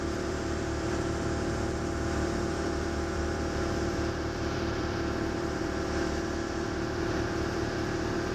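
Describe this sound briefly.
The engine of a Genie Z135/70 boom lift running at a steady speed, a constant hum with a steady mid-pitched tone, while the boom and basket are operated.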